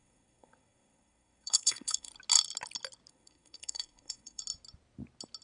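Ice cubes clinking and rattling in a glass of iced cherry ade as it is handled, in two bursts of quick clicks about one and a half and three and a half seconds in. Near the end there is a short low thud as the glass is set down on the table.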